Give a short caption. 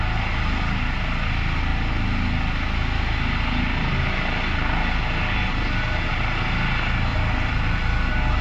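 Polish air ambulance helicopter (Airbus EC135) taking off: a steady turbine whine over the rotor noise, getting louder as it lifts off.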